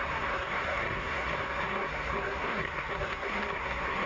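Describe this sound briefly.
Offshore racing powerboat's engines running flat out at speed, a steady high engine drone over a loud hiss of wind and spray.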